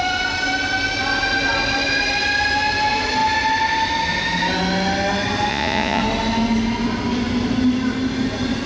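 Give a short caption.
ES2G Lastochka electric train accelerating, its traction drive whining in a stack of tones that climbs steadily in pitch over the running rumble.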